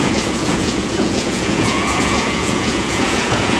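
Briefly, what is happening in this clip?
Milking parlour machinery running: a steady mechanical noise with many small clicks.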